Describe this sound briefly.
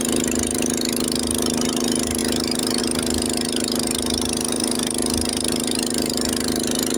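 Honda HS80 snowblower's engine running steadily while the machine clears snow, its auger and impeller throwing a plume of snow. The engine note stays even throughout.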